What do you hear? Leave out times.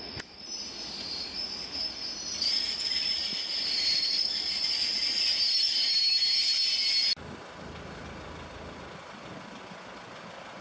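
An EN57 electric multiple unit running into the platform with a high-pitched wheel and brake squeal that grows louder.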